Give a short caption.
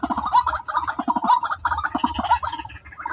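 White-breasted waterhen calling.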